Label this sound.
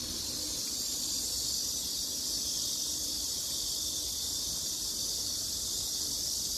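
cicadas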